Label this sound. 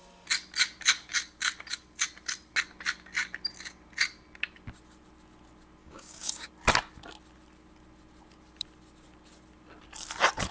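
spice grinder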